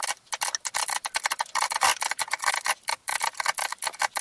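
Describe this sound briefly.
1928 Olivetti M20 typewriter typing.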